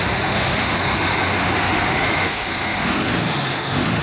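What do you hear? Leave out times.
Diesel engine of a Ford Cargo truck running at low speed, its note rising and falling as the truck is worked over a rough plank crossing.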